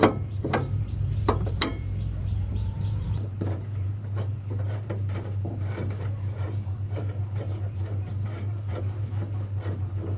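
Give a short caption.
Irregular metallic clinks and taps, as of hand tools on metal parts, over a steady low hum.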